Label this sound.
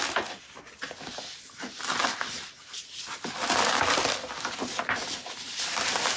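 plastic sheet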